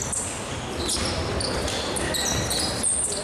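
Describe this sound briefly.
Basketball game play in a large gym: the ball bouncing on the hardwood court and sneakers squeaking in short, high-pitched chirps, with scattered voices calling out, all echoing in the hall.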